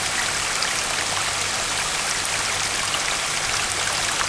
Soundscapes > Nature
Gentle creek, Therma, Ikaria, Greece
Gentle creek, flowing in Therma, Ikaria, Greece.
creek, relaxing, water, Gentle, stream, liquid, flowing, babbling, brook